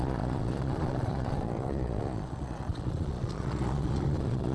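Honda Astrea Star underbone motorcycle's small four-stroke single-cylinder engine running while riding; it eases off about halfway through and then picks up again.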